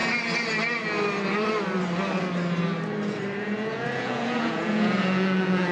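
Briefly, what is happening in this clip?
Go-kart engines running, their pitch rising and falling as they rev.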